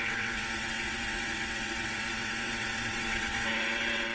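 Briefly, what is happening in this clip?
Fantic TI sports moped's small two-stroke engine buzzing under way, its note climbing slowly as the moped gathers speed.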